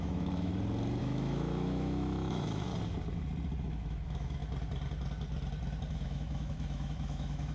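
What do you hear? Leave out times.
2016 Harley-Davidson Road Glide Ultra's Twin Cooled Twin Cam 103 V-twin, breathing through a D&D Fat Cat 2-into-1 exhaust, starting up and catching right away.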